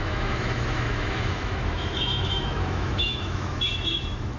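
Steady road-traffic rumble with three short, high-pitched horn toots about two, three and four seconds in.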